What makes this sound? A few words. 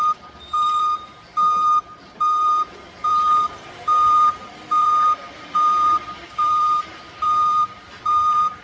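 reversing alarm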